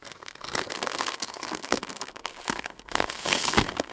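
Rap Snacks popcorn bag crinkling as it is handled, then crackling loudest near the end as it is pulled open at the top seal.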